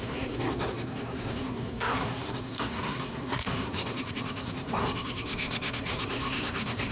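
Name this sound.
marker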